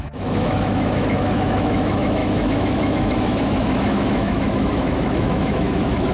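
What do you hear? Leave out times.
A tractor-driven wheat straw chopper (reaper) at work makes steady, loud machine noise, with the tractor's diesel engine hum under the whir of the chopper's belts, pulleys and cutting reel chopping stubble into bhusa.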